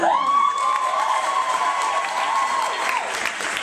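A single voice holding one long high note, sliding up at the start, held for about three seconds and then falling away, over a crowd cheering and clapping.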